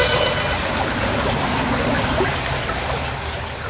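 Steady rushing background noise that slowly fades away toward the end.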